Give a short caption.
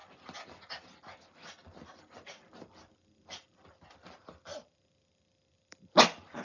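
Chihuahua romping wildly on a bed: a run of many short, quick breathing sounds from the dog mixed with the rustle of the quilted comforter.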